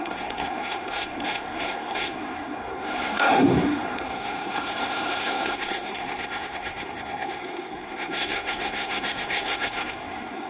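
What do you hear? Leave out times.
Small brush scrubbing the wet shell of a baby map turtle, in runs of quick back-and-forth strokes.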